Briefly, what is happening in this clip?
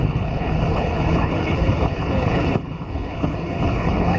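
Tokyu Oimachi Line electric commuter train running at speed, heard from inside the passenger car: steady rumble of wheels on the rails with a low motor hum.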